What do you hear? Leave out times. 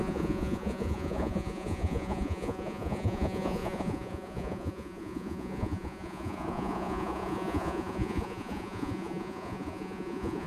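Motorcycle on the move along a highway: engine running under a steady low rumble of road and wind noise on the microphone.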